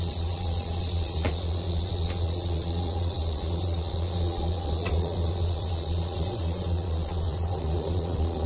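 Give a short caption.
Steady chorus of insects singing in the summer trees, a continuous high-pitched shrill drone in several layered pitches, with a low rumble underneath.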